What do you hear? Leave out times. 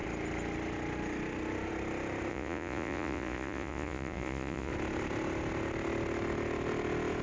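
Racing go-kart engine at full throttle, heard from on board, its pitch climbing slowly along a straight.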